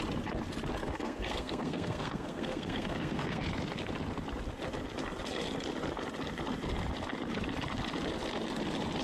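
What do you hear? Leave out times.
Mountain bike rattling and clattering down a rough, rocky trail, with tyres crunching over loose ground and wind rushing past.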